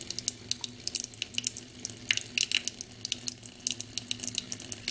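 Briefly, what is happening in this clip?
A thin stream of tap water running into a stainless steel kitchen sink: a steady splashing with many small, irregular spatters.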